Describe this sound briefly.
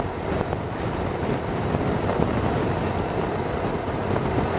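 A motorcycle on the move: a steady rush of wind and road noise on the microphone, swelling and easing a little in gusts, with no distinct engine note standing out.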